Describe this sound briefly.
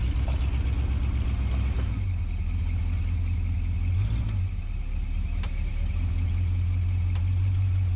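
An off-road vehicle's engine running at low revs.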